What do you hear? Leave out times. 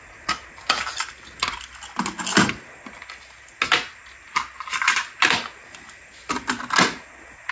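TDK SA type II cassettes being loaded into Sony TC-K890ES and Pioneer CT-91a cassette decks: a dozen or so irregular plastic clicks and clacks of tapes and cassette doors being handled.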